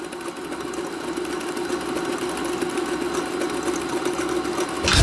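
Reel-to-reel film projector running: a steady mechanical whirr with a fast, even clatter, getting gradually louder, and a low thump near the end.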